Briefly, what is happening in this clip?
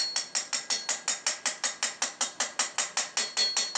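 Hand hammer forging a steel bar on an anvil.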